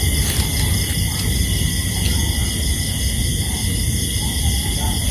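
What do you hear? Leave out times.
Steady night chorus of insects such as crickets, a pulsing high-pitched trill, over a low rumbling noise.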